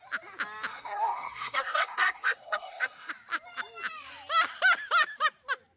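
Children laughing and squealing in quick, high-pitched bursts, cutting off suddenly just before the end.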